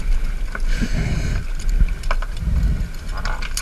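Water sloshing against the side of a small boat, with a few light knocks.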